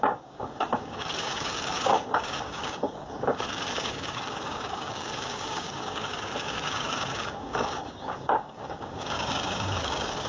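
Sandpaper rubbed by hand along the steel blade of an old machete, in long rasping strokes. A few sharp knocks break in, the loudest about eight seconds in.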